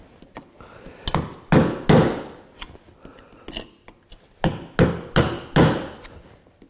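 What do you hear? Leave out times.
A mallet strikes a narrow chisel, chopping a mortise in wood. The sharp, irregular knocks come in short runs.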